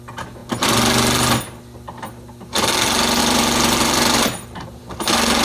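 Cordless impact driver hammering the nuts of a wire rope clamp tight, in three short runs: about half a second in, a longer one near the middle, and one near the end. These are final tightening passes to check that the clamp is nice and tight.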